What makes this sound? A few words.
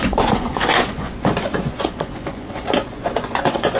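card pack wrapper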